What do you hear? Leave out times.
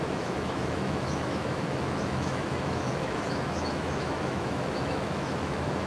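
Steady outdoor background noise, an even low rumble and hiss, with faint short high chirps of small birds scattered through it.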